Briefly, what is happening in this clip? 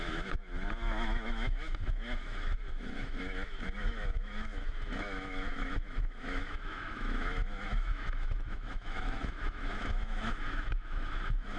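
KTM 150 SX single-cylinder two-stroke dirt bike engine revving hard at speed, its pitch rising and falling again and again as the throttle opens and shuts and it goes through the gears. Wind rush on the on-board microphone and knocks from the rough trail sound under it.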